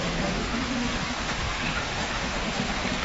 waterish areas, Shugakuin Imperial Villa, Kyoto - streams
gardens sonority
dark green lights, curves of water from all directions, liquid flow
Kyōto-fu, Japan, 1 November 2014, ~16:00